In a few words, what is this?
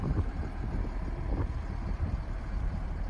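loader engine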